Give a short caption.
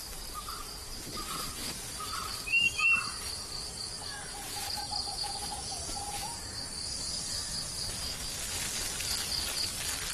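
Woodland ambience fading in from silence: an insect trills steadily in fast, high pulses.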